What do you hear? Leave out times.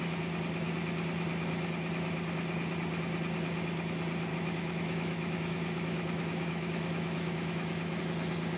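Band sawmill running steadily, with a constant motor hum over the hiss of the blade sawing lengthwise through a large trembesi (rain tree) log.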